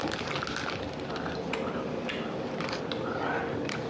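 A snack being chewed close to the microphone: scattered small clicks and crackles of eating.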